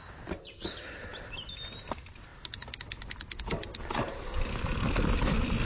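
A few bird chirps, then a mountain bike's freewheel hub ticking rapidly for about a second as the bike rolls off, followed by louder tyre-rolling and wind noise as the ride gets under way.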